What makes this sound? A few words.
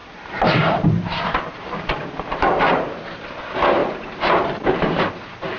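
golden cat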